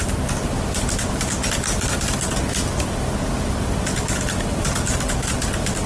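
Typing on a keyboard: light, irregular runs of key clicks, with a thinner stretch about halfway through before the tapping picks up again.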